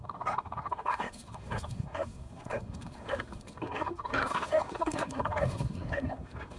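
Chickens clucking and calling in short wavering notes, over the light clicking and clatter of wire grid panels being handled.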